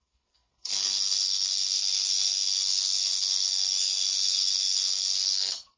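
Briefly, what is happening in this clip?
Coil tattoo machine buzzing steadily as it works the needle into skin.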